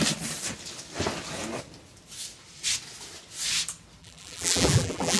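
Cardboard boxes and their plastic wrapping being handled: a string of separate rustles, scrapes and bumps about a second apart, the loudest about four and a half seconds in.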